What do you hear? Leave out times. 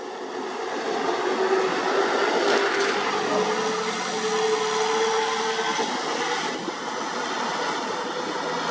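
Kubota M6040SU tractor's diesel engine running steadily under load as it drives a rear rotary tiller through deep paddy mud, with a steady whine over the engine.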